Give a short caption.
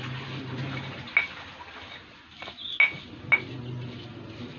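Stone pestle grinding and scraping grated coconut and spices in a stone mortar (cobek and ulekan). Several sharp clicks of stone striking stone.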